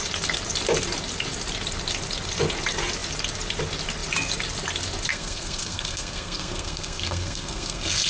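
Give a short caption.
Oil sizzling steadily as battered jackfruit pakoras deep-fry in a kadhai. Scattered sharp clinks and scrapes come from the wire spider strainer and slotted steel spatula against the pan.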